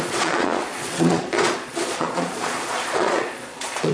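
Cloth towel rubbing and scuffing over the inside of a plastic dog-kennel shell in irregular strokes, with a few light knocks of the plastic.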